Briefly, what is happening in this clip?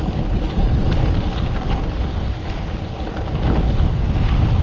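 Strong wind blowing across the microphone of a cyclist's camera on a gravel bike, a loud, steady low buffeting.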